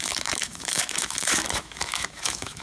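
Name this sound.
foil wrapper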